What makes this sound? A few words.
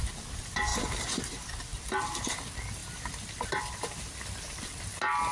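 stirring pot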